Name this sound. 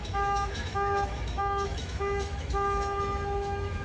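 horn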